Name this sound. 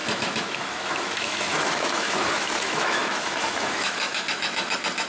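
hydraulic breaker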